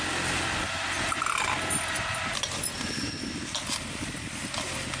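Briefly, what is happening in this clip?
Engine of a farm machine ploughing a nearby field, running with a steady low hum.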